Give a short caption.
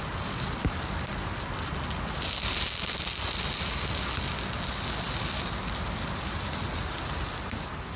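Food sizzling on a hot steel griddle over a wood campfire, with the burning firewood giving a few sharp snaps and pops.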